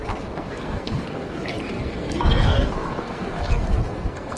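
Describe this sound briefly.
Choppy river water lapping and splashing against the bank close by, with gusts of wind buffeting the microphone in low rumbles several times.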